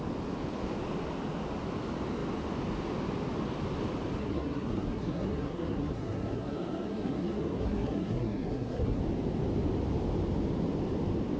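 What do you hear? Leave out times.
Ocean surf breaking and washing up the sand, loud and steady, with wind buffeting the microphone.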